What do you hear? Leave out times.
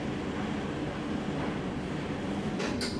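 Car of a 1985 KONE inclined elevator, heard from inside, running with a steady hum.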